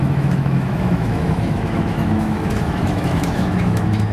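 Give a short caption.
On board a Scania K280UB city bus under way: its rear-mounted five-cylinder diesel engine runs over road noise heard inside the cabin.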